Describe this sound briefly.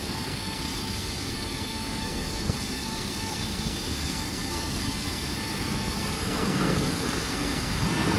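GE90-115B turbofan of a Boeing 777 on a ground run after a water wash, run to clear water held in the engine core.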